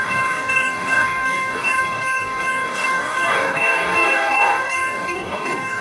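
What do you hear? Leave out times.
Railroad crossing bell ringing steadily as an Amtrak passenger train goes through the crossing.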